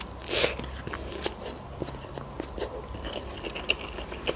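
Close-miked eating of Big Bon Max instant noodles: a short slurp of noodles about half a second in, then chewing with many small wet mouth clicks.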